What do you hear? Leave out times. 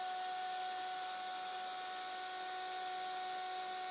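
Table-mounted router running at full speed while the ends of a finger-jointed wooden box are trimmed on it, a steady whine.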